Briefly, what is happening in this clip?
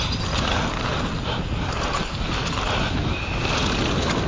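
Wind buffeting a GoPro microphone and knobby mountain-bike tyres rumbling over a dry dirt downhill track at race speed. The bike rattles over the bumps, a steady rushing noise with no let-up.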